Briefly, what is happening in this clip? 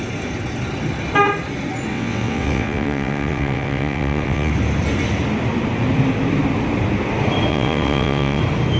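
A steady rumble of traffic.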